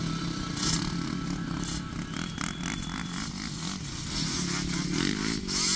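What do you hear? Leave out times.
Sport quad engine running, its revs rising and falling again and again as the throttle is worked.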